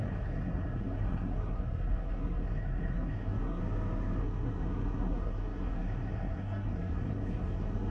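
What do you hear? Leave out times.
Helicopter engine and rotor running steadily, heard from inside the cabin.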